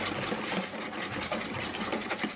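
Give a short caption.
Wire balloon whisk beating eggs and sugar in a plastic bowl: fast, steady rhythmic clicking and scraping of the wires against the bowl.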